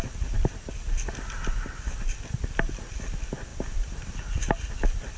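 Quick footsteps on the ground, about three a second, over a steady low rumble.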